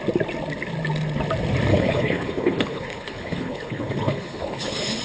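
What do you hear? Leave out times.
Underwater sound from a scuba dive.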